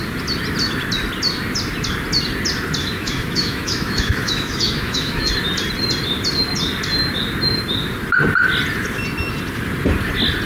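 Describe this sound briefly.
Fieldfare nestlings begging at the nest.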